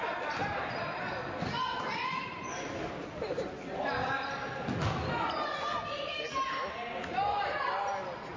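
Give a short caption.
Basketball dribbled and bouncing on a hardwood gym floor during a game, with voices calling out throughout, all echoing in a large gymnasium.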